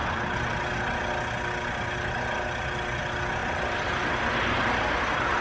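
A steady motor hum with a few fixed tones that do not change, from the EcoRinse machine's small electric pressure pump.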